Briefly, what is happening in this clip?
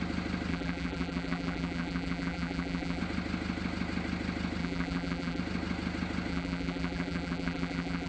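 Fiat 70-66 DT tractor's four-cylinder diesel engine idling steadily after a winter cold start, a fast, even pulsing clatter.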